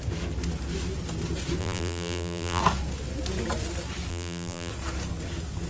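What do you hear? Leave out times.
Open fire of sticks and plastic bottles crackling.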